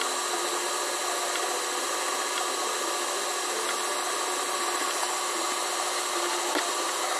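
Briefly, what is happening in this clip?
Electric potter's wheel spinning a clay vase, a steady whir and hiss that does not change.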